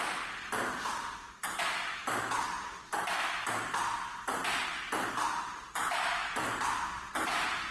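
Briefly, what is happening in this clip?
Table tennis rally.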